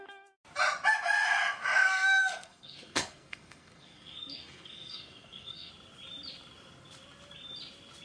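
A rooster crows once, loud and drawn out for under two seconds, about half a second in; afterwards faint short bird chirps repeat at a steady pace.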